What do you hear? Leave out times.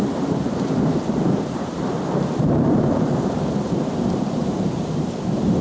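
Thunder rumbling almost without a break over steady rain.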